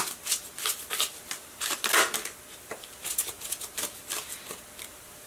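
Tarot cards being handled and shuffled: a run of soft card clicks and snaps, with one sharp snap about two seconds in, thinning out from about three seconds in.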